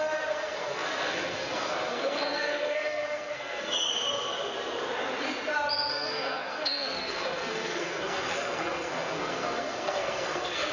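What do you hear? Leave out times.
Table tennis ball repeatedly clicking off bats and table during rallies, echoing in a large hall, over background voices.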